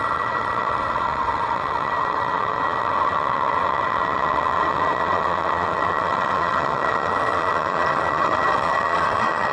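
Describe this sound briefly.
Case IH Magnum 380 Rowtrac tractor's diesel engine running as the tractor drives slowly past, growing steadily louder as it approaches, with a steady high whine over the engine sound.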